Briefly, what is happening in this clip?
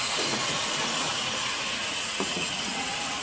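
Thermocouple tip assembling machine running: a steady hissing, rattling noise.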